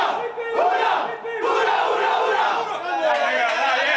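A football team's pre-match battle cry: many men in a tight huddle shouting together at full voice.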